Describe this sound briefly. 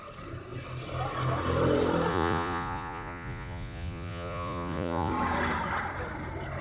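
Racing kart engines running at high revs as karts pass close by, the pitch falling and rising as they go through the corner.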